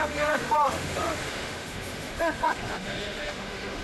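Short snatches of people talking among a small crowd, over a steady low rumble.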